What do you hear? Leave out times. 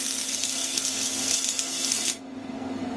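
A few sharp knocks as the aluminium scooter part is handled.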